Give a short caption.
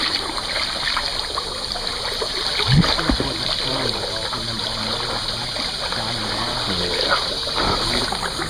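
Kayak paddling on calm river water: water trickling and splashing off the paddle.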